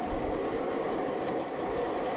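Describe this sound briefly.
7.25-inch gauge coal-fired miniature steam locomotive and riding car running along the track: a steady rolling rumble of wheels on rails, with faint irregular clicks.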